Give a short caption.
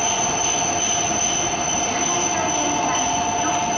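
Shinkansen bullet train moving along the station platform: a loud, steady rush of running noise with a high two-note whine held throughout.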